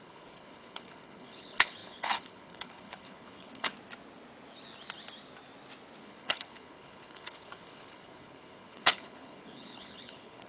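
Dry twigs and sticks snapping and cracking, about five sharp snaps spread out with smaller clicks between them, over faint bird chirps.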